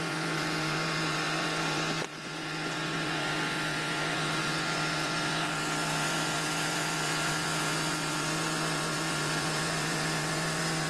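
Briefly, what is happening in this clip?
Mercury outboard motor running steadily at speed, pushing a raft: an even, unbroken engine drone with a few brief dips in loudness.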